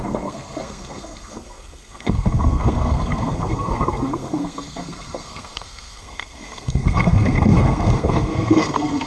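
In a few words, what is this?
scuba bubbles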